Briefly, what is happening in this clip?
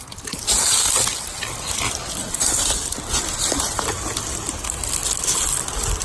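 Dry leaf litter and twigs rustling and crackling in irregular bursts as someone moves and kneels on the forest floor.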